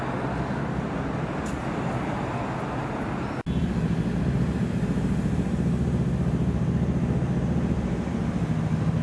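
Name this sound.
cat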